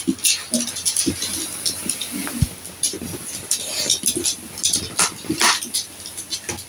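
Italian greyhounds' claws clicking and tapping on a wooden floor as they walk about: faint, irregular clicks, with two sharper ones a little past the middle.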